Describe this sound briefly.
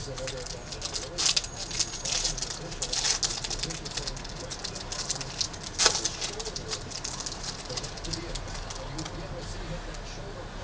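Plastic wrapper of a hockey trading-card pack being torn open and the cards handled.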